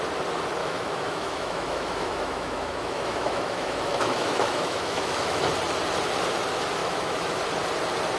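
Hard rain falling on a car's windshield and roof, heard from inside the cabin as a steady dense hiss with a few louder drop hits.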